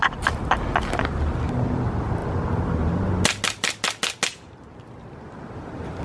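BB pistol fired in quick succession: six sharp cracks in about a second, starting about three seconds in, emptying the clip. A few lighter footsteps on dry dirt come first.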